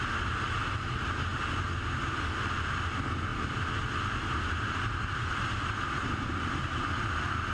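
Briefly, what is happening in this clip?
Quad bike (ATV) running steadily at road cruising speed, its engine drone mixed with a constant rush of wind and road noise.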